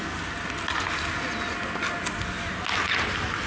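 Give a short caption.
Steady open-air background noise broken by sharp, short cracks or knocks.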